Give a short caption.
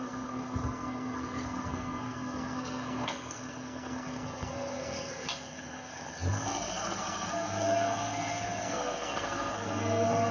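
Diesel engine of a Caterpillar skid steer loader running, with scattered knocks and clanks.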